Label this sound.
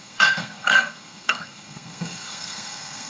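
saucepan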